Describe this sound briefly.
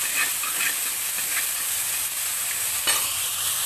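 Onion, garlic and ginger paste sizzling in hot mustard oil in a metal kadhai, stirred with a metal spoon that scrapes and taps the pan now and then.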